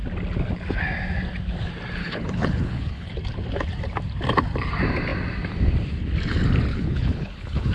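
Wind buffeting the microphone over water slapping and sloshing against a jet ski's hull, with scattered knocks and splashes.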